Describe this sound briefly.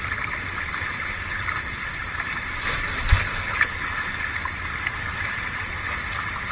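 Water hissing and rushing along the hulls of a small S.9 sailing catamaran under way, with wind rumbling on the onboard microphone.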